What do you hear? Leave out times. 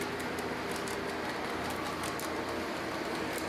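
Lionel model train of scale tank cars rolling along metal track: a steady hum of wheels on the rails, with faint clicking.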